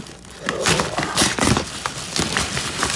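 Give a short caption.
Yellow paper padded mailer crinkling and tearing as it is pulled open by hand.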